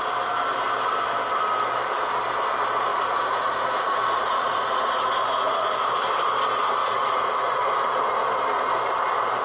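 HO scale model diesel locomotive's LokSound V5 sound decoder playing a diesel engine running, heard through the model's small onboard speaker as the locomotive rolls along the track. A thin high whine drifts slowly down in pitch.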